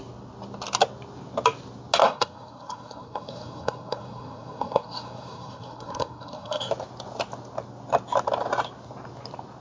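Scattered light clicks and taps of hands working hardware around a motherboard's CPU socket, the sharpest about two seconds in, with a short rustle near the end.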